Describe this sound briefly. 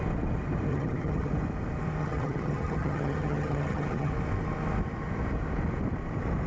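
BMW S1000R sport motorcycle's inline-four engine running at a steady cruise on the move, mixed with a heavy low rush of wind and road noise.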